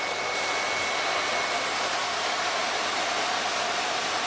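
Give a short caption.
Canister vacuum cleaner running steadily: an even rush of air from its motor and exhaust.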